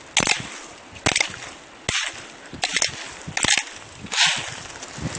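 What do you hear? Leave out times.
An old machete hacking at brush and leaf litter.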